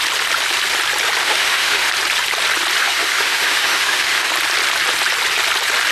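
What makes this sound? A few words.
stream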